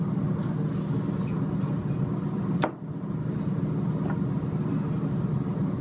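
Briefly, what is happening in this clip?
A steady low mechanical hum throughout.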